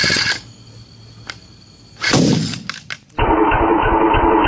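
A 26cc two-stroke weed-eater engine running on hydrogen (HHO) gas sputters briefly, then one loud bang: a backfire through the carburetor that ignites the gas-filled balloon and bursts it. After that, a duller, steady pulsing of the engine running.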